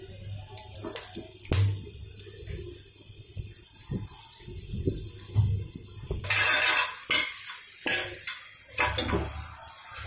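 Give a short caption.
Metal clinks and knocks of kitchen utensils against an aluminium pressure cooker while whole spices sit in oil in the pot. There are a few sharp clinks early.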